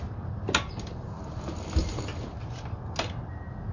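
Handling noise: a few sharp clicks and knocks, the loudest about three quarters of a second in and another near the end, with a brief rustle around two seconds, over a low steady hum.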